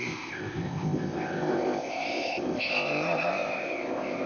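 Two cars launching side by side off a drag strip start line, their engines revving up and climbing in pitch through gear changes, with a high tyre squeal at the launch and again about three seconds in.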